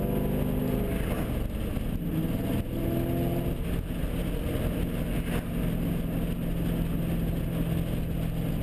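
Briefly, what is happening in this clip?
2002 Ford Mustang GT's 4.6-litre V8 running through long-tube headers and a straight-piped exhaust, heard from inside the cabin while driving.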